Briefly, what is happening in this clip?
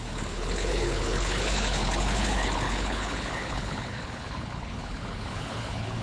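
Motor traffic in a street.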